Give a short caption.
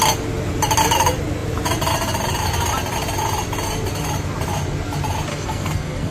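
Outdoor ambience.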